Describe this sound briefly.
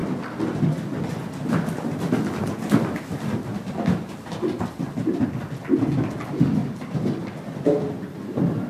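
Horses moving about loose on indoor arena footing: irregular hoof beats and thuds.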